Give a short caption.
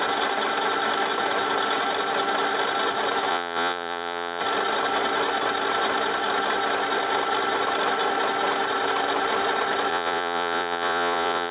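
Conventional milling machine's spindle and gear drive running with a steady whine of several held tones, while an 18 mm four-flute HSS end mill is hand-fed gently down into ST 41 steel.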